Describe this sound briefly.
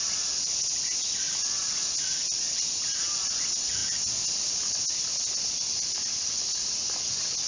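Steady, high-pitched chorus of summer insects.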